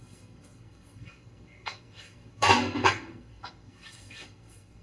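A spatula knocking and scraping against a wok during stir-frying, with two louder clanks a little under three seconds in and a few lighter taps around them.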